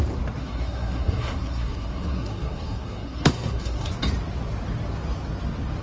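A few knocks and clunks from a racing seat and its metal bracket being lifted and set down, the loudest just after the start and another sharp one about three seconds in, over a steady low rumble.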